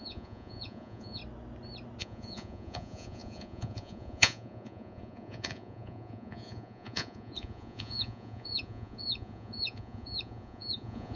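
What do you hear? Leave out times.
Baby chick peeping.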